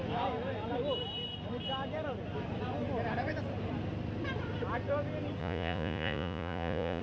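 Many overlapping voices of a crowd over the steady running of a JCB backhoe loader's diesel engine, with a brief high steady tone about a second in.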